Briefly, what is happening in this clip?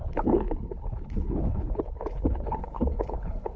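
Swimming movement and sea water heard through a camera held underwater: a muffled, low churning rush with scattered sharp clicks.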